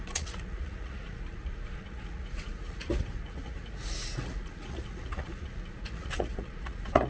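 Occasional light clicks and knocks of small parts being handled on a workbench, the two loudest about three and seven seconds in, with a short hiss near the middle, over a steady low rumble.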